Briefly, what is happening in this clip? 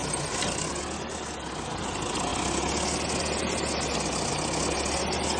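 Heavy vehicle engine running steadily, with a slow sweeping whoosh over it that rises and falls in pitch.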